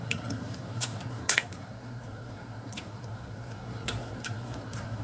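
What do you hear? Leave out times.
Snow crab claws being cracked, picked apart by hand and eaten: scattered sharp clicks and snaps of shell and mouth.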